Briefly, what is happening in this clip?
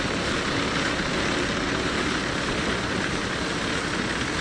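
Vervaet Beet Eater 926 self-propelled sugar beet harvester at work, its engine and lifting and cleaning machinery making a steady, dense mechanical din, with a tractor's engine running alongside.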